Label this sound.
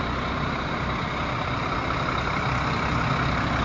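truck engine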